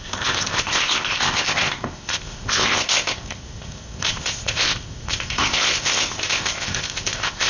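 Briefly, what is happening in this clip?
MRE packaging being handled: plastic and foil pouches and the paper-plastic flameless ration heater bag crinkling and rustling, with many scattered clicks and taps.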